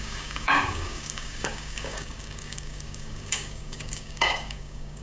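Metal tongs clicking and crisp fried bacon crackling as slices are placed into a buttered bread roll on a plate: a few sharp clicks, the loudest under a second in, over faint crackle.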